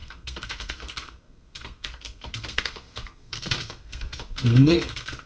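Fast typing on a computer keyboard: a quick run of key clicks, with a short pause about one and a half seconds in.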